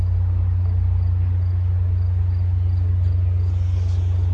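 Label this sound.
locomotive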